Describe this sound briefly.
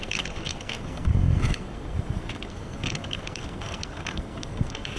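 Handling noise from a car diagnostic scanner kit in its case: clear plastic bags crinkling and rustling, and plastic adapters and cables clicking and knocking against the case, in scattered bursts.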